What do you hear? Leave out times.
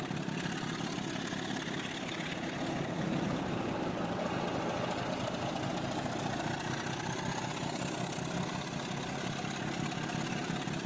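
Diesel locomotive engine sound for a model BR Class 27, running steadily.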